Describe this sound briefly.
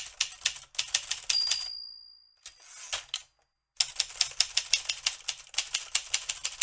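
Typewriter keys clacking in fast runs of strikes, broken by short pauses.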